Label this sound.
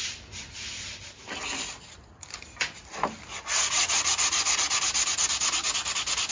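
sandpaper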